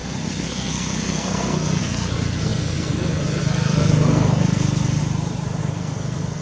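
A passing engine: a steady low hum with a broad rush above it, growing louder to its peak about four seconds in, then fading away.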